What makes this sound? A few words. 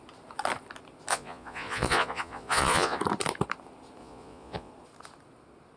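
plastic packaging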